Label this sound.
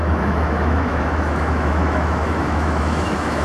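ambient noise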